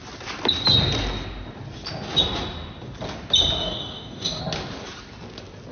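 Shoes and hands knocking and squeaking against the panels of a ninja-course spider wall as a person bridges between the two walls: about five sharp knocks, most with a short high squeak, the loudest about three and a half seconds in.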